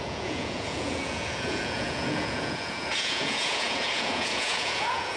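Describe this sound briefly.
Steady workshop machinery noise.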